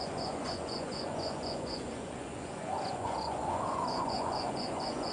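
Insect chirping in short, even high pulses, about four a second, which stop for about two seconds mid-way and then start again. Under it are a faint steady high hum and soft background noise that swells slightly in the middle.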